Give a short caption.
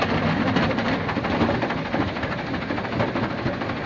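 Stone crusher running as it breaks iron ore.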